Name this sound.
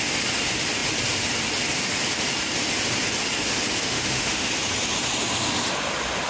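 waterfall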